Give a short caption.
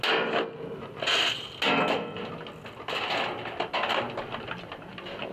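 Airsoft guns firing, in bursts of rapid full-auto clatter and scattered single snaps.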